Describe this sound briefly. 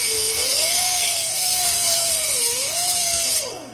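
Handheld die grinder with a small grinding wheel running with a loud hiss, its pitch wavering up and down as the wheel is pressed against and eased off a metal edge. It grinds down the rough, chopped-up edge of a pinball cabinet's metal glass channel.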